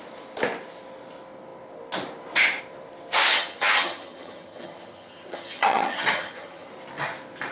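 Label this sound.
spray gun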